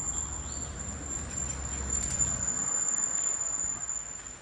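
Street ambience: a low traffic rumble that fades about two-thirds of the way through, under a steady high-pitched whine.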